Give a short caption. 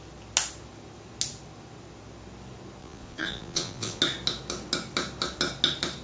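Kitchen utensils clinking and knocking against dishes and bowls.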